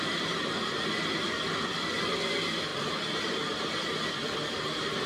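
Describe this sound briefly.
Countertop blender running steadily at one speed, puréeing the ingredients for an enchilada sauce.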